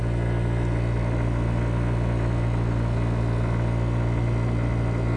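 Kymco Agility 50 scooter's 50cc engine running steadily under load on a steep uphill climb, with its CVT holding the revs while road speed sags from about 25 toward 20 mph.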